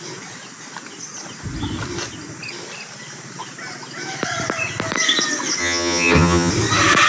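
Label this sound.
chicken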